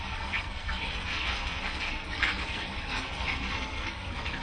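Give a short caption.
A steady rushing noise, mostly in the upper middle range, with a low hum beneath it.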